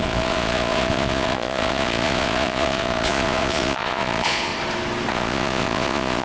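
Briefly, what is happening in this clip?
Workshop background: a steady machine hum with a held high tone, and scattered sharp knocks and clanks.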